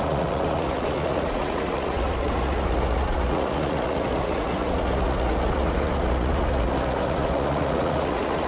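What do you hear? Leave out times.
Heavy truck's engine running steadily.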